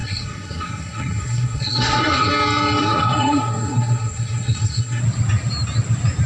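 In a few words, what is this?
train horn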